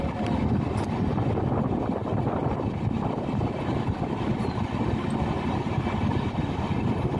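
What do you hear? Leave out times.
Indian Railways express passenger train running at speed, heard from beside its coaches: a steady rumble of wheels on the rails, with a few sharp clicks as the wheels cross rail joints and points.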